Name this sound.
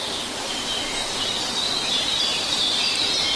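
birds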